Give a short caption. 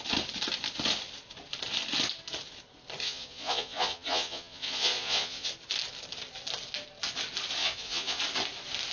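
Plastic sheeting and bubble wrap crinkling and rustling in irregular bursts as the transport packing is pulled off a juice machine.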